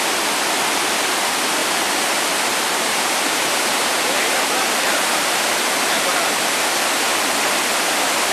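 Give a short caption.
Loud, steady rush of a waterfall: white water pouring and churning over rocks.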